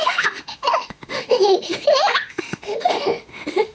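A baby laughing in a run of short bursts with brief pauses between them.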